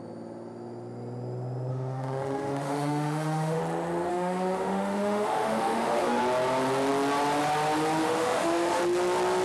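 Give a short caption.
Single-turbo Nissan 370Z's 3.7-litre V6 making a wide-open-throttle dyno pull.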